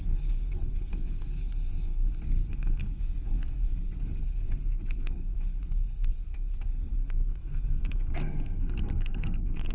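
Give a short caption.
Suzuki Grand Vitara driving along a rough grassy green lane: a steady low rumble from the engine and tyres, with wind buffeting the microphone and frequent small knocks and clicks from the rutted track.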